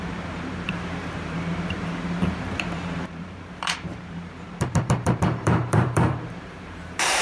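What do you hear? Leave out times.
Hammer tapping a bent threaded-rod L into a recess in a wooden clamp jaw.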